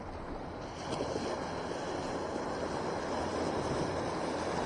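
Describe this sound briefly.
Small sea waves breaking and washing around a wader standing hip-deep, with wind buffeting the microphone.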